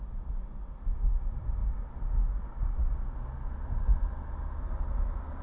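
Car driving on a paved street, heard from inside the cabin: a steady low road rumble, with tyre hiss growing a little louder about halfway through.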